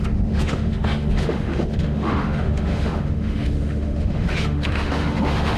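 A fishing boat's engine running steadily, with a few short sharp noises over it.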